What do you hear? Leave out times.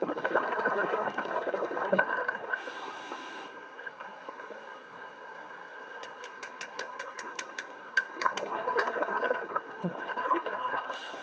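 Scuba diver breathing through a regulator underwater.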